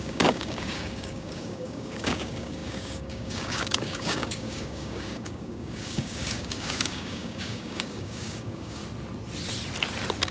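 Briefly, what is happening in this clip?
Supermarket ambience: a steady background hum with scattered sharp clicks and knocks.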